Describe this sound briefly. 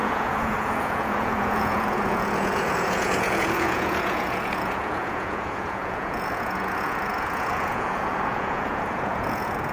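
Steady noise of traffic on a wide multi-lane city avenue, with cars, vans and trucks passing.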